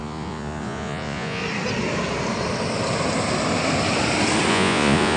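Motor vehicle engine drone that grows steadily louder.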